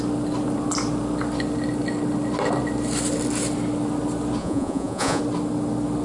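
A short drinking glass with an iced drink set down on the table: a few light clinks and knocks, the clearest about two and a half and five seconds in, over a quiet steady hum.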